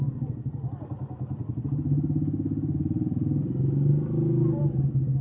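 A small engine running steadily, with an even low pulsing hum that swells slightly about four seconds in.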